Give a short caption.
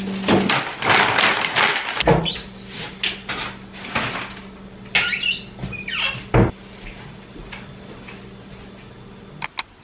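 Kitchen clatter as groceries are put away.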